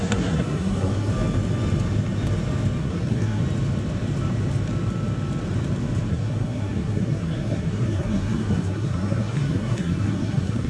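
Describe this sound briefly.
Boeing 737 Next Generation's CFM56-7B jet engines at takeoff power with the wheels rolling down the runway, heard inside the cabin over the wing: a loud, steady low rumble.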